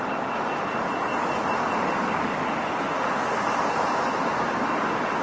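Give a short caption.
Steady city traffic noise with a thin, continuous high whine over it, swelling a little now and then.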